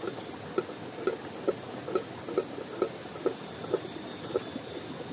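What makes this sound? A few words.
knife chopping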